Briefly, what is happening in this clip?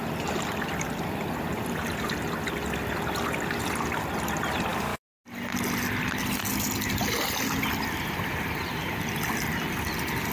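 Water lapping and trickling against the hull of a small outrigger boat, a steady watery wash. In the last part a few short, sharper splashes stand out.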